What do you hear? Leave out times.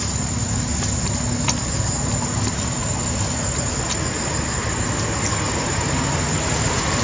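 Insects droning: one steady, high-pitched trill.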